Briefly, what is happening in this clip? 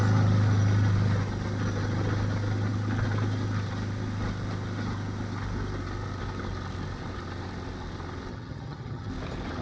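Adventure motorcycle's engine running steadily under way on a gravel road, with some rattle and clatter.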